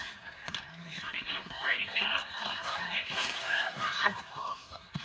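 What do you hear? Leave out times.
Wrestlers' bodies thudding and slapping on a backyard ring mat amid excited shouting voices.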